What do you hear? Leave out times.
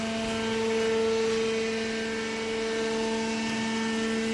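Hydraulic power unit of a horizontal cardboard baler running: a steady whine of several held tones.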